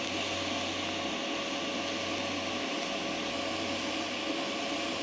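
Lift-start TIG welding arc from a Simder SD5010 Pro set to about 105 amps, burning steadily as a bead is run with filler rod: an even hiss with a steady tone and a faint high whine.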